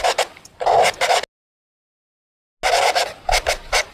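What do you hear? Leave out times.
Marker pen scratching across a drawing board in rapid short strokes.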